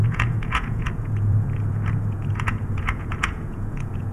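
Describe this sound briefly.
Small irregular metallic clicks of an Argus A camera's film sprocket and advance gears being turned by hand, over a steady low hum.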